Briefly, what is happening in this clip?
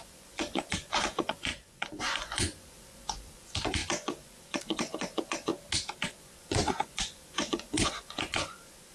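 Typing on a lubed 60% mechanical keyboard: fast runs of keystrokes broken by short pauses, along with scattered single key presses.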